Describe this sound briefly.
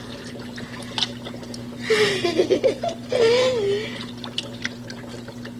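Water splashing and dribbling in a dolphin tank as a hand moves through it.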